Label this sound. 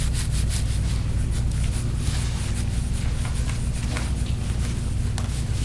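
gua sha tool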